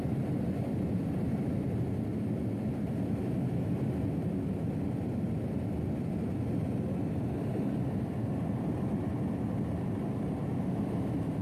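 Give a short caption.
Loud, steady drone of a seaplane's engine and propeller in cruise flight, heard from inside the cabin.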